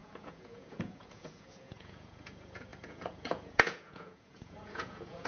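Scattered light clicks and taps of a spatula tool working on a laptop's plastic casing, with one sharp click about three and a half seconds in.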